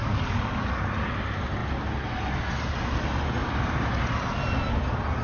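Diesel pouring in a steady stream from a plastic jug into a clear measuring tank, over a steady low engine rumble.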